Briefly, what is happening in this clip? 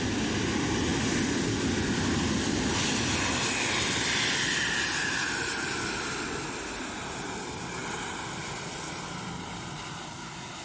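Airbus A320 airliner's jet engines running loud as it moves along the runway.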